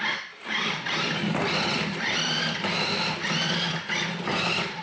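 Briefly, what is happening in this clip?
Electric drive motor of a battery-powered 1:10-scale Lamborghini Murcielago RC car whining as the car drives, its pitch rising and falling as it speeds up and slows.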